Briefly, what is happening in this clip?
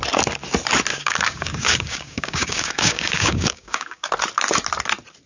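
Toy packaging of card and paper being torn open and crinkled by hand, in repeated irregular ripping bursts with short pauses between them.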